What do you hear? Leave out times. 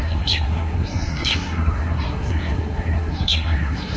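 Small birds chirping in many short, repeated calls over a steady low outdoor rumble, with a few sharp clicks.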